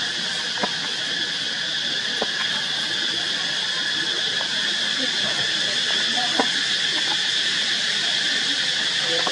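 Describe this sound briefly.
Steady, high-pitched chorus of insects droning without a break, with faint murmuring voices and a few small clicks underneath.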